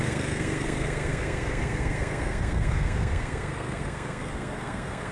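Floodwater rushing in a shallow sheet over a road, with wind on the microphone. A low engine hum runs underneath and fades out about three seconds in.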